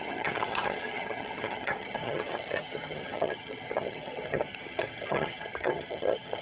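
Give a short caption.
Underwater sound from inside a wire crab pot: many irregular clicks and taps, as crabs' shells and legs knock against the wire mesh and bait box, over a faint low steady hum.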